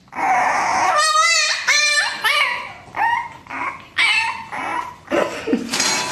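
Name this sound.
dog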